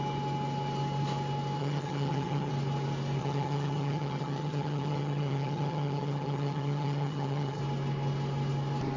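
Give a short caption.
ADL Enviro 200 bus's diesel engine idling with a steady hum, heard from inside the rear of the saloon.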